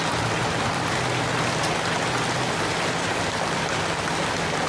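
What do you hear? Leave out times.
Steady rain falling, with scattered individual drops ticking on hard surfaces and a faint steady low hum underneath.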